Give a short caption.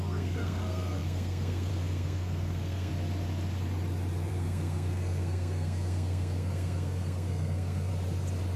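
Lobster boat's engine running steadily under way, a constant low drone, with the wash of water along the hull. Indistinct voices sound faintly over it for much of the time.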